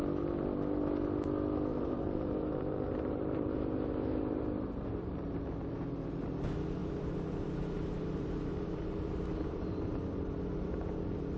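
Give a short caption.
SYM Jet 180i scooter's air-cooled single-cylinder engine running under way.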